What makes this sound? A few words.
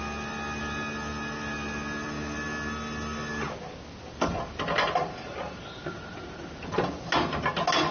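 electric motor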